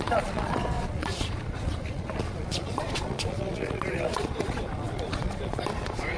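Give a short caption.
Tennis balls struck by rackets and bouncing on a hard court during a rally.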